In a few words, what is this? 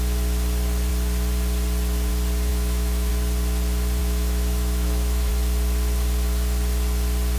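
mains hum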